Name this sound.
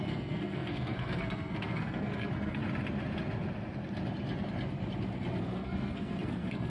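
car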